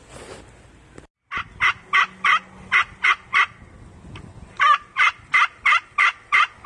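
Hand-held turkey call being worked to give two runs of sharp, hen-like yelps, about three a second, with a pause of about a second between the runs.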